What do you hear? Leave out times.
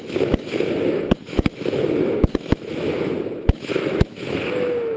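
Several AR-15 carbines firing 5.56 mm rounds rapidly and together.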